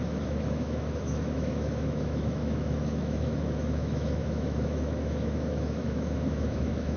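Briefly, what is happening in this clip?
Steady low background hum, with faint scratches of a ballpoint pen writing on paper.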